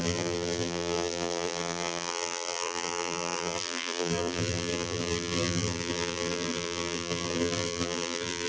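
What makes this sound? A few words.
pressure washer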